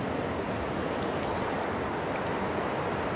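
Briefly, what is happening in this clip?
Shallow, rocky river running steadily through a riffle: an even, unbroken rush of water.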